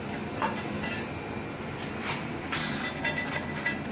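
A few faint, light clicks and scrapes as a ceramic tile piece is handled and marked along its edge with a pencil, over a low steady room hum.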